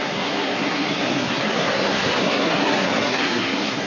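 Ocean surf washing up the sand in the shore break, a continuous rushing hiss that swells about two to three seconds in and then eases off.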